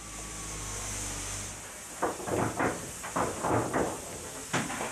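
Steam locomotive standing under steam. A steady low hum runs for about the first two seconds, then steam hisses in a run of short, irregular spurts, with a sharp click near the end.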